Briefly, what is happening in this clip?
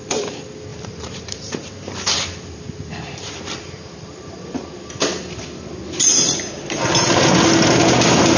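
Gasoline generator being started: a few clicks and knocks as it is readied.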